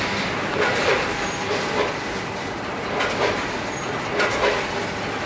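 Chips weighing and packaging machine (multihead weigher) running: a steady mechanical rattle with short clattering bursts about once a second as chips are fed and dropped through the hoppers.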